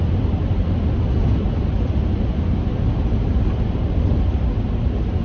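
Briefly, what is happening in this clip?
Steady engine and road noise inside the cab of a Ford E250 van cruising on the highway, mostly a low rumble.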